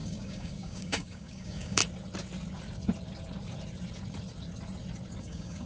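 Four short, sharp clicks from KingArt Pro fineliner pens and their caps being handled and set down while swatching, over a faint low steady hum.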